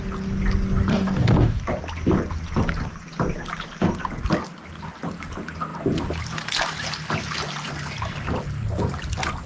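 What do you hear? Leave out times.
Water lapping and dripping around a small boat.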